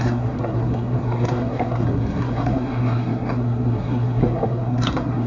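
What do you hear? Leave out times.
A man biting into and chewing a sticky fried-chicken-and-glazed-donut sandwich.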